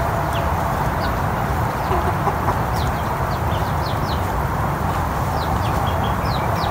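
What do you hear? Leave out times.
Backyard chickens making soft, scattered short high chirps over a steady low background rumble.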